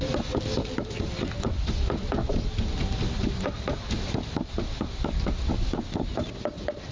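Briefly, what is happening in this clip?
Pestle pounding in a mortar: a long run of fast, regular knocks.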